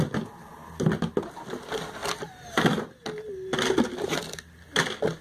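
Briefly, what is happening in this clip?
Small cardboard cosmetics boxes and their packaging handled and moved on a table: a string of short knocks, rustles and crinkles.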